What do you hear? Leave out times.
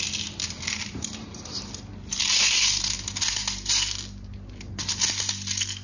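Airsoft BBs being loaded into a pistol magazine: small clicks and light rattling as the BBs go in.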